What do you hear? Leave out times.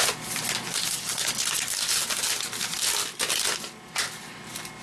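Crinkling and rustling of a trading-card pack wrapper being torn open, with the cards inside being handled.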